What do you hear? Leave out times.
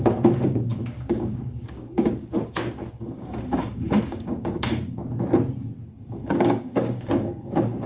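Plastic front bezel of an LCD TV being pressed down and snapped onto the panel: an irregular run of clicks and knocks as its clips seat along the edges.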